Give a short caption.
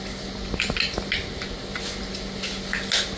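Light clicks and taps of a plug top, multimeter test leads and small tools being handled on a work table.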